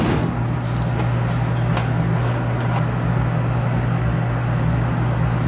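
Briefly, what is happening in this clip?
Steady low hum of lab ventilation.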